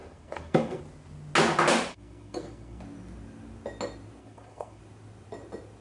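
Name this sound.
dishes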